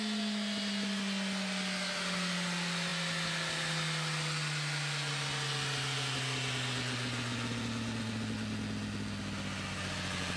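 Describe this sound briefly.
2017 Suzuki GSX-R1000 inline-four, with stock header, catalytic converter and Yoshimura slip-on, winding down on a chassis dyno after a full-throttle pull.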